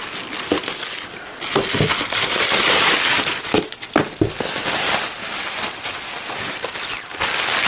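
Plastic bubble wrap crinkling and rustling as large boxed CD albums are pulled out of it, with several sharp knocks of the album boxes being handled.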